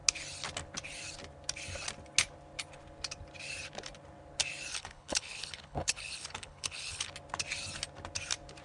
Peeling a vegetable with a vegetable peeler